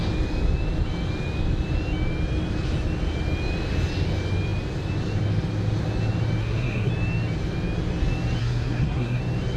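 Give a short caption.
Airbus A350 on final approach, its Rolls-Royce Trent XWB jet engines making a steady rumble.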